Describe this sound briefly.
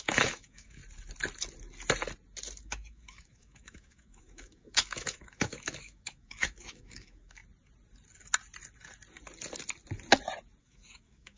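A metal blade shaving and cutting into a bar of soap: irregular crisp scrapes and crackles, in short spells with brief pauses between.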